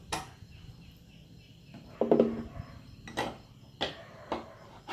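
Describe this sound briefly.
Metal parts of a hand-crank meat grinder clinking and knocking against each other and the wooden table as the cutting plate, blade and screw ring are handled and fitted onto the barrel.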